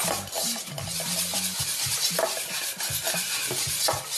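Wire whisk beating thick, still slightly runny chocolate pastry cream in a pot: a steady wet swishing, with the whisk's wires clicking against the pot now and then.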